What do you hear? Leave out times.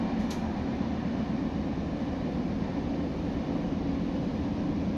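Regional passenger train heard from inside the carriage, running steadily through a tunnel: a loud, even rumble of wheels and running gear that holds level throughout.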